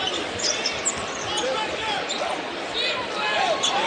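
Basketball being dribbled on a hardwood court, with scattered short sneaker squeaks over arena crowd noise.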